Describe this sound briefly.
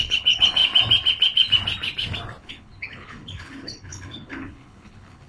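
Caged European goldfinches (parva race) twittering.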